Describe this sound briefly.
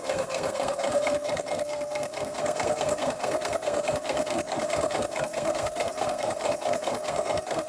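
Electric home sewing machine running a straight stitch through a fabric cap bill and its stiffener at a steady speed: an even motor whine with rapid ticking of the needle strokes.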